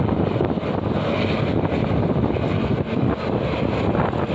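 Wind buffeting the microphone over steady road and engine noise from driving at speed close behind a coach bus.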